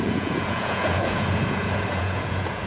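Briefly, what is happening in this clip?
Two JR Kyushu diesel railcars pulling out of a station together: loud diesel engine throb, with the wheels clicking over rail joints as they gather speed.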